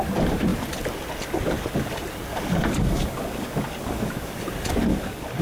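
Wind and water moving against the hull of a small fishing boat on open water, with brief low murmurs of voices about two and a half and four and a half seconds in.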